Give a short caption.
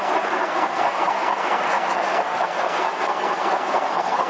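Gauge 1 model express train, double-headed by two KM1 class 85 steam locomotives, rolling steadily along the track.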